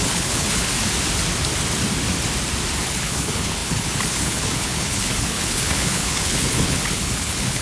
Wind in summer reeds beside the water filled quarry pit, New Romney, UK - Wind in summer reeds beside the water filled quarry pit
In the late July the reeds are green and their sound in wind has a lovely softness. As they dry through the autumn and winter it becomes more brittle and hard. The occasional churring in this recording is probably a reed warbler. 26/07/2021
England, United Kingdom, 26 July